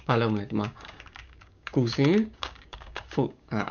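Computer keyboard typing, the keystrokes coming in quick irregular runs, with a voice speaking three short phrases over it.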